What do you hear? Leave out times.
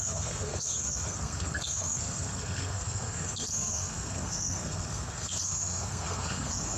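Steady high-pitched insect drone.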